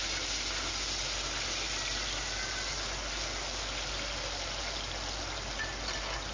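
Sliced onion, tomato and green chilli sizzling in hot oil in an open aluminium pressure cooker, a steady hiss that slowly eases off, with a couple of faint clicks near the end.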